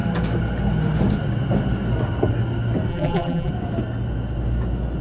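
Running noise inside an E233 series EMU motor car fitted with MT75 traction motors and a Mitsubishi IGBT-VVVF inverter: a steady low rumble of wheels on rail and motor hum. About three seconds in, a faint motor whine falls in pitch, and a few light clicks come from the wheels and running gear.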